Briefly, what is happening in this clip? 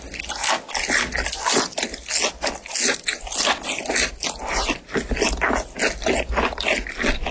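Close-miked chewing of crispy air-fried makchang (grilled intestine), a dense irregular run of wet crunches and mouth clicks.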